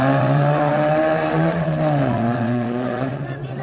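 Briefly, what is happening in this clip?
Rally car engine held at high revs as the car powers through a turn and away.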